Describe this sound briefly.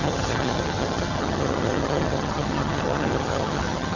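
Helicopter running: a fast, low beat of the main rotor over engine noise, with a steady high whine.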